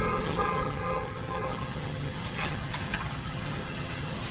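A vehicle horn sounds in rapid short toots, about four a second, for the first second and a half, over a steady low traffic rumble. A few light clicks and knocks follow.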